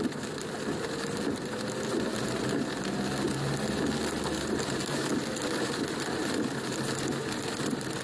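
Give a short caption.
Heavy rain drumming on a car's roof and windshield, heard from inside the cabin: a steady patter with many sharper knocks of single big drops.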